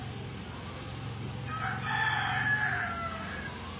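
A bird's call, drawn out for about a second and a half near the middle, falling in pitch at its end, over a steady low hum.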